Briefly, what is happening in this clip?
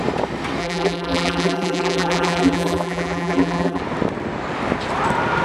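Seagrave rear-mount aerial ladder fire truck's diesel engine running as the rig pulls out and drives off, amid city traffic noise.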